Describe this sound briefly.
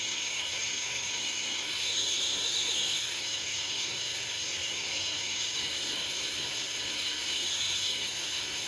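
Big Lama coaxial electric RC helicopter, heard up close from a camera taped to it: a few faint handling clicks.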